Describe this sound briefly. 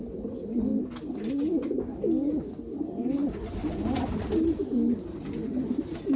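Racing pigeons cooing, an unbroken run of low, rolling coos.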